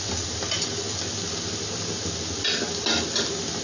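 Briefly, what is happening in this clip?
Chopped onion and capsicum frying in butter in an aluminium kadhai, a steady sizzle. A metal spoon clinks against the pan a few times.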